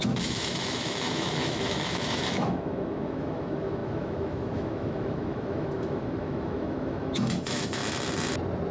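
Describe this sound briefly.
Arc welder tack-welding a steel sprayer frame: a brief burst.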